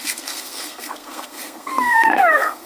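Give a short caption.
Newborn puppies whimpering while nursing.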